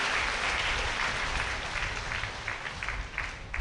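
Audience applause dying away, thinning to a few scattered single claps near the end.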